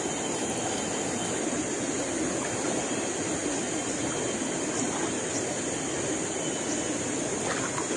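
Steady rush of flowing river water over a constant high-pitched insect drone from the surrounding forest.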